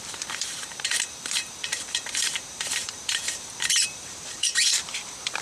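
Lid being screwed back onto a Karrimor aluminium water bottle: an irregular string of short metallic clicks and scrapes, a few a second.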